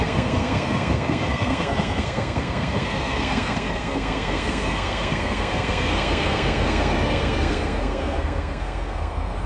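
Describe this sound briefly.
Passenger train hauled by the CT273 steam locomotive rolling past at close range, its coach wheels clicking over the rail joints.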